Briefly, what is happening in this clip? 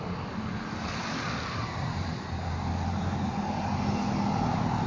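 Road traffic on a busy city street.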